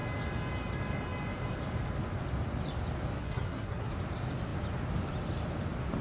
Nathan D Perlman Pl, New York, NY, USA - Stuyvesant Square Park
Calm Thursday morning on Stuyvesant Square Park.
United States, 17 February 2022